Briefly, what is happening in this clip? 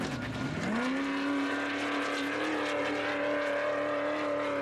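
Off-road race buggy's engine at high revs.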